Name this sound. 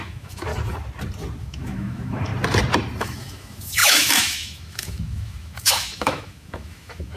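adhesive tape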